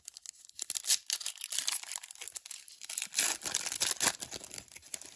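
Foil wrapper of a Topps Update baseball card pack crinkling and tearing as it is pulled open by hand. The crackle comes in uneven bursts, loudest about half a second in and again in a stretch around the middle.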